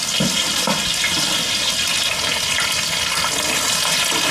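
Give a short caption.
Food sizzling and bubbling in a hot cooking pan, with a utensil stirring and knocking against it now and then.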